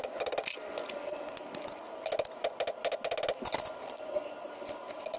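Rapid light metal-on-metal hammer taps with a ringing tone: a claw hammer striking an old wheel bearing used as a driver to seat a new bearing race into a Toyota Pickup front wheel hub. The taps come in quick bursts, pause for about a second and a half near the end, then start again.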